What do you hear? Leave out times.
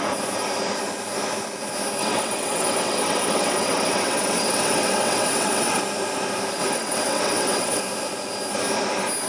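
Model jet turbine in the RC jet running with a steady high-pitched whine.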